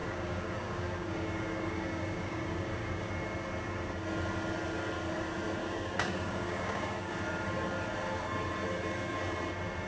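Steady fan-like room hum with one sharp click about five and a half seconds in, as a hardwood Ipe reflector is pushed into place inside the walnut sound path.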